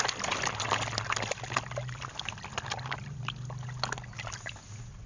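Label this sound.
water splashing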